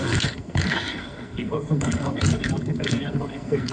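Small plastic toy cars clicking and knocking against each other and a wooden dresser top as they are handled and coupled together: scattered light clicks at irregular intervals.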